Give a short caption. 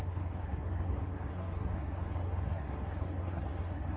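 Steady low vehicle engine hum with an even background rumble, unchanging throughout.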